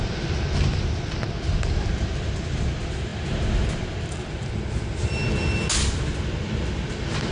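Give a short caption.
A double-decker bus in motion, heard from its upper deck: a steady low engine and road rumble with a few sharp rattles and knocks from the bodywork.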